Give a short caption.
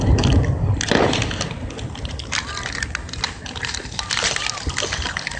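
Fireworks.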